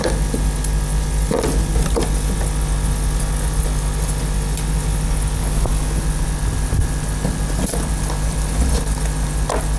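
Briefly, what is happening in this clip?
Pet rats' feet and claws clicking and tapping on the wire bars of their cage as they climb and cling to the door.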